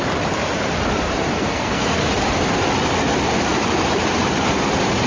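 A small rocky mountain river rushing over boulders and through rapids, giving a steady, even rushing noise.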